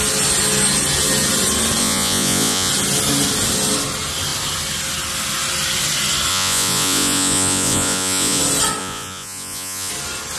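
Angle grinder grinding down the sharp edges of sheet steel, a continuous harsh grinding noise that grows quieter about eight and a half seconds in.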